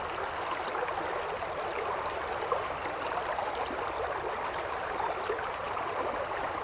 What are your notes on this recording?
The sound of water streams, Zoom H2n MS+XY